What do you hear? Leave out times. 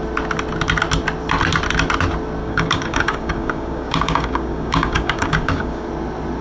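Typing on a computer keyboard: irregular flurries of key clicks, with short pauses between them, over a faint steady hum.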